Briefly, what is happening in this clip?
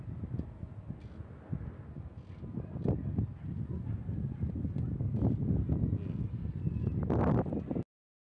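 Wind buffeting a phone's microphone.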